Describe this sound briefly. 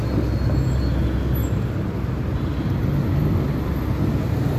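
Busy city road traffic: cars passing on a multi-lane street, a steady hum of engines that rises and falls as vehicles go by.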